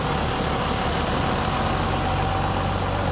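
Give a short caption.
Engines of a small motor scooter and a pickup truck towing an enclosed trailer running steadily as they pass by, with a low hum and a faint steady whine.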